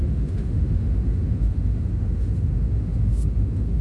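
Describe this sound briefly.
Steady cabin noise inside a jet airliner descending towards landing: an even, low rumble of the engines and rushing air, unchanging throughout.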